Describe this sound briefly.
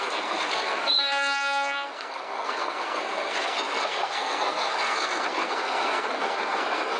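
Diesel-hauled train running steadily, heard from beside the carriage side.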